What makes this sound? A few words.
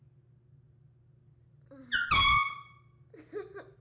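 air horn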